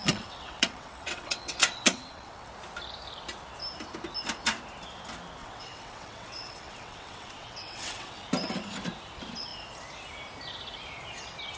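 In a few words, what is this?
knocks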